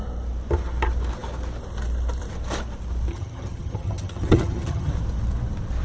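Sprigs of artificial greenery being handled and trimmed: faint rustling of the plastic leaves with a few light clicks as the lighter leaves are cut off, over a steady low hum.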